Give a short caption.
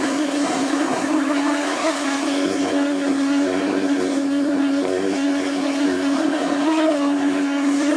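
Twin-turbo V16 engine of a Mack burnout truck held steadily at high revs through a long burnout, its pitch wavering slightly, with the drive tyres spinning against the track.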